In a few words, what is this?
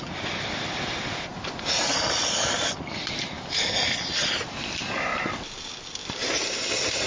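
slurping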